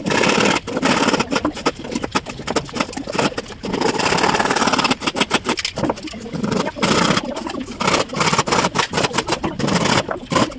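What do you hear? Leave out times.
Wooden shelf boards knocking and scraping against each other in quick, irregular clacks as slotted box pieces are pushed together by hand.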